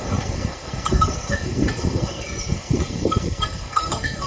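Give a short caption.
Peacock goat grazing: short ripping sounds of grass being torn off and chewed, repeated throughout.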